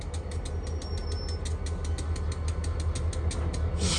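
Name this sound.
diesel locomotive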